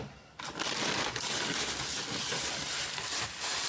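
Tissue paper crinkling and rustling as a wrapped baby garment is unwrapped and handled, a dense, continuous rustle that starts about half a second in.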